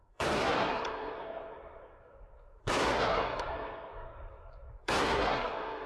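Three shots from a scoped AR-style rifle firing .223 ammunition, the second about two and a half seconds after the first and the third about two seconds later. Each is a sharp crack followed by a long echo dying away.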